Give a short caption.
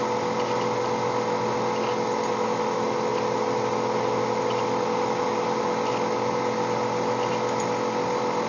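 Steady electrical hum of several constant tones over a background hiss, with faint ticks scattered irregularly through it.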